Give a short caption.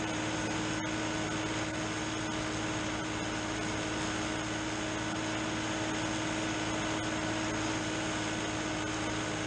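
New Holland TN70 tractor's diesel engine running steadily under load, driving a PTO drum mower through thick standing hay.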